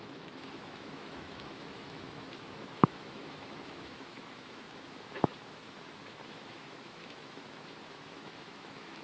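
Steady rain falling, heard as an even hiss, with two sharp knocks, about two and a half and five seconds in.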